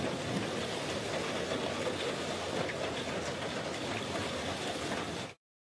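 Hailstorm: hailstones pelting down hard, a dense steady rush of noise with scattered sharp ticks of single stones striking. It cuts off suddenly about five and a half seconds in.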